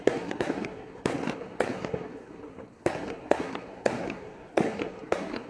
Short recording of fireworks going off around a street corner during new year's eve celebration of 2021. Recorded with ZOOM H5.